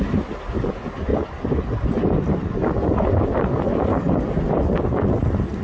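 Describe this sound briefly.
Car engine pulling away.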